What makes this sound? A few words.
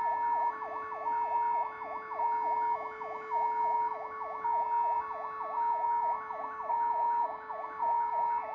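siren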